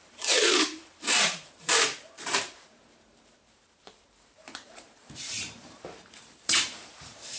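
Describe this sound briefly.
Adhesive tape pulled off the roll in four loud rips, each falling in pitch.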